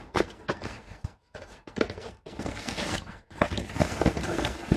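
Cardboard packaging being slid open, then a thin foam wrapping bag rustling and crinkling as it is pulled back by hand, in a run of irregular scrapes and small clicks.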